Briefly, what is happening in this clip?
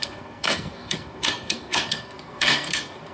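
About a dozen sharp, irregular metal clicks and clacks from the exposed gearshift mechanism of an Apollo RFZ 125cc pit bike, as the shifter is worked by hand. The shift drum's star wheel is binding and will not index into first gear, a sign of damage inside the transmission.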